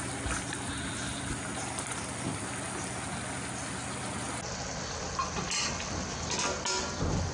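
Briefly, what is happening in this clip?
Metal spoon clinking and scraping against an aluminium stockpot while stirring a braised pig head in thick sauce, over a steady sizzling hiss.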